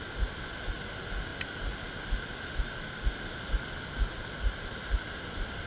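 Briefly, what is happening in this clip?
Steady rush of water spilling over a low dam.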